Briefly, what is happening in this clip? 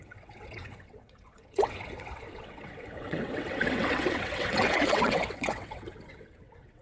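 Small sea waves washing over wet lava rocks.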